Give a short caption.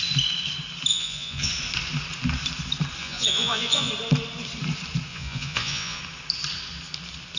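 Futsal game play on an indoor hall floor: sharp thuds of the ball being kicked and bouncing, short high squeaks of sneakers on the court, and players' shouts, all ringing in the large hall.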